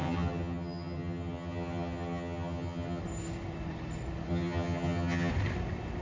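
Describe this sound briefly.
Diesel engine of a Peterbilt side-loader garbage truck running as the truck approaches, a steady low rumble with an engine note.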